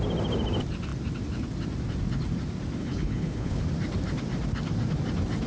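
Yorkshire terrier panting softly.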